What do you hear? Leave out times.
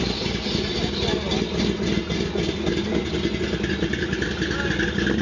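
Plymouth Barracuda V8 running through its exhaust, idling steadily.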